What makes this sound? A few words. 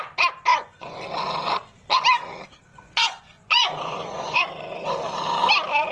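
dog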